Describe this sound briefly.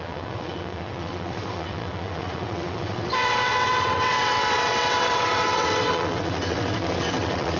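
Horn of an approaching GP38-2 diesel freight locomotive sounding the grade-crossing signal: long, long, short, long. Underneath, the rumble of the locomotives and train grows steadily louder as it nears.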